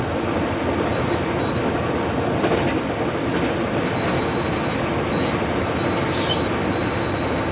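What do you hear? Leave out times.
Inside the cab of an Amtrak GE P40-8 diesel-electric locomotive moving at speed: loud, steady engine and running noise.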